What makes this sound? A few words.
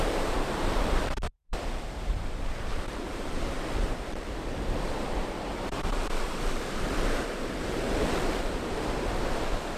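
ocean surf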